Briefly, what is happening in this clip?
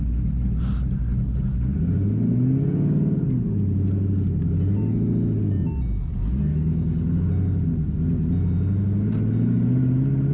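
Cammed, straight-piped Shelby GT500's supercharged V8 heard from inside the cabin with the windows closed, running with a choppy rumble.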